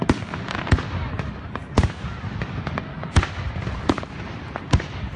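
Aerial fireworks shells bursting: a string of sharp bangs, about seven loud reports spaced unevenly over the few seconds, with smaller pops between them.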